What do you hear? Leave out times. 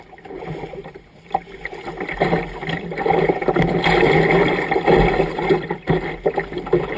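River water splashing and slapping against a kayak's bow while it runs a riffle.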